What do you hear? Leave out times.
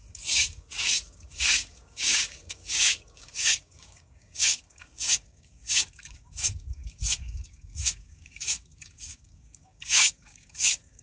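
Short straw hand broom sweeping a stone-paved floor.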